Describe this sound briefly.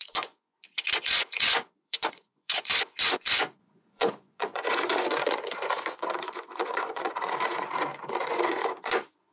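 Magnetic balls clicking and snapping together in quick clusters of sharp clicks.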